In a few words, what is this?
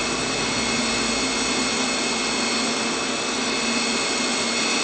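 welding arc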